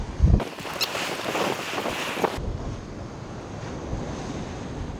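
Sea surf washing against rocks, with wind buffeting the microphone. There is a thump about half a second in, then a loud hissing rush for about two seconds that cuts off sharply, before steady surf noise returns.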